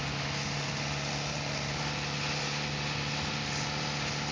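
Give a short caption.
Engine of the moving vehicle running at a steady speed, a constant low hum with road noise.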